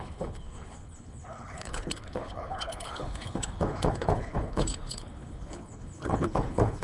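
Footsteps and hard clacks on corrugated fibre-cement roof sheets and ridge caps: a string of short knocks, with a quick cluster near the end.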